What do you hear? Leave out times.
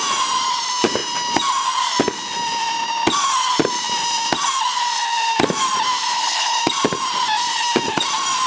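Howling Peony 500-gram, 25-shot fireworks cake firing: a continuous howling whistle from the rising shells, dipping in pitch again and again, punctuated by many sharp bangs of launches and bursts.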